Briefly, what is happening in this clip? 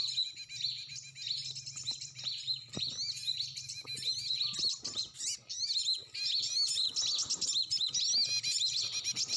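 A dense, unbroken chorus of many small birds chirping and chattering, the bird-trapper's 'noisy small birds' lure sound.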